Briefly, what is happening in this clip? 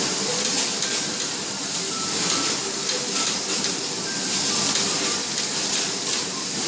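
Steady hiss and whir of box-making machinery running on a factory floor, with scattered faint clicks and brief faint tones.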